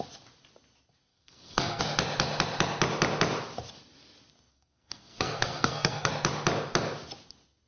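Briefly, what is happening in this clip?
Chisel driven by rapid, light mallet taps, chopping waste out of a half-blind dovetail socket in many small chops.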